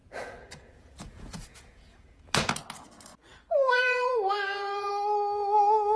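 A domestic cat gives one long, drawn-out meow of nearly three seconds, dropping slightly in pitch partway through and then held steady. Before it there are soft taps and a short, loud knock about two seconds in.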